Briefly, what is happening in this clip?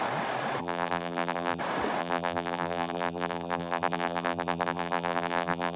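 Shallow river rapids rushing steadily over stones, an even wash of water noise.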